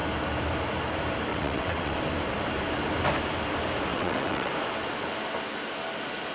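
Steady flight-deck noise of an Airbus A340-300 in the climb: a rush of air with a low rumble underneath, the rumble easing about two-thirds of the way through.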